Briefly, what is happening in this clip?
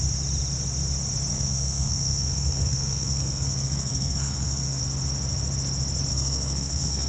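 Steady, continuous high-pitched trilling of singing insects in the grass, unbroken throughout, over a low steady rumble.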